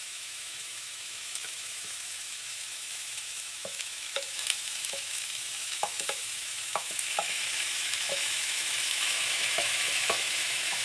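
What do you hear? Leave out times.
Zucchini, carrot and onion sizzling as they sauté in oil in an enamelled pan.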